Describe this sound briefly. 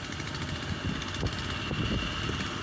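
Single-cylinder diesel engine of a Kubota RT140 walking tractor chugging steadily under load as it drags a loaded rice trailer through mud, with a fast, even thumping beat.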